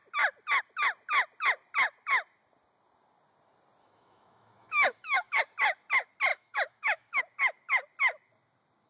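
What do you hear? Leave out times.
Turkey yelping.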